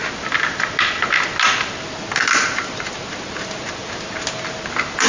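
A few light plastic clicks and taps of electrical wire being fitted into WAGO connectors, with the sharpest click near the end.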